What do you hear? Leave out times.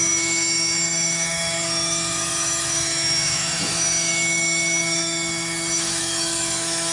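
Haas VF-5/40 CNC vertical mill running with a steady whine of several tones from the spindle and drives.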